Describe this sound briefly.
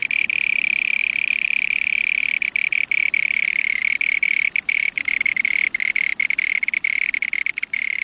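A dense, steady chorus of frogs calling at a high pitch.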